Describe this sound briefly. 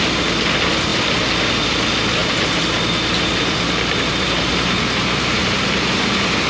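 Diesel engine of a Sri Lanka Transport Board bus running on the move, heard from inside at the front of the bus: a loud, steady drone whose engine note shifts a few times as the speed changes.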